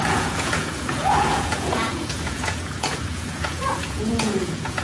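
Stir-frying noodles and greens in a metal wok: a wooden spatula scrapes and taps against the pan, giving scattered clicks and scrapes over the frying noise.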